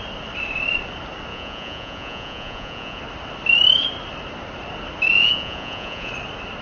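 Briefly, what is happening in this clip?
Frogs calling in a marsh: about a dozen short, rising whistled calls, spaced irregularly and sometimes in quick pairs, over a steady high-pitched chorus of more distant frogs.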